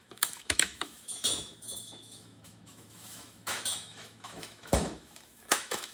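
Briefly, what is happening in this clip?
Light clicks and knocks of a plastic water bottle and a plastic portable blender cup being handled.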